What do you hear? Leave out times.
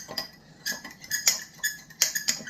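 Metal fork stirring mayonnaise sauce in a ceramic bowl, clinking and scraping against the bowl's sides in quick, irregular taps.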